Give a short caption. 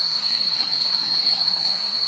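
Cicada chorus: a steady, high-pitched drone that holds one pitch without a break, over a faint low background hum.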